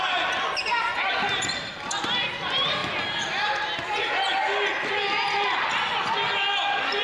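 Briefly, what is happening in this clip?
Basketball game sound on a hardwood court: a ball being dribbled, with players' calls and crowd chatter mixed in.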